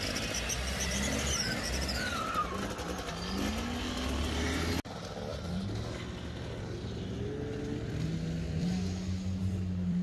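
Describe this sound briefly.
Off-road 4x4 engines revving, their pitch rising and falling.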